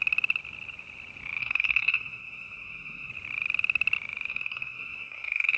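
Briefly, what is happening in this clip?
Boreal chorus frogs calling in chorus.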